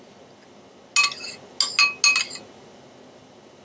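A spoon clinking four times against a hard dish, sharp taps that each ring briefly. They come in a quick cluster starting about a second in.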